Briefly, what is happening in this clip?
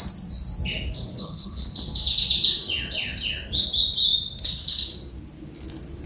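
Small birds chirping.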